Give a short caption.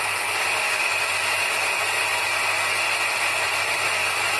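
Bench grinder running steadily as an agate cabochon is polished on its spinning wheel: a constant low motor hum under an even hiss.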